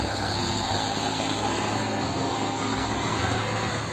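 A heavy tanker truck's engine running as the truck drives past on a road, a steady rumble with road and traffic noise. It eases off slightly near the end.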